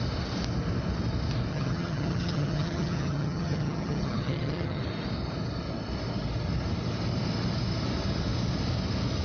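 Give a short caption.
1938 Graham Sharknose six-cylinder engine pulling steadily at highway cruising speed, heard from inside the car. A low steady engine hum sits under loud, even wind and tyre noise.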